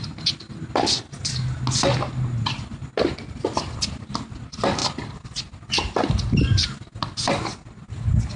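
Tennis balls struck by rackets and bouncing on a hard court during a practice rally: a string of sharp pops about once a second.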